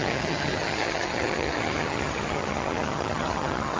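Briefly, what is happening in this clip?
Shallow creek running over a rocky bed: a steady rush and ripple of water.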